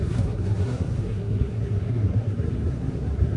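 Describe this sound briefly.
Car cabin noise while driving: a steady low rumble of engine and tyres on the road.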